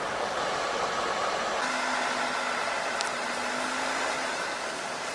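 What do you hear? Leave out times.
SsangYong Rexton SUV driving slowly along a narrow forest road, heard from a camera mounted outside the vehicle.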